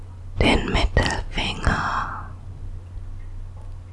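A woman whispering briefly for about two seconds, starting just over half a second in, with three sharp mouth clicks among the whispered sounds.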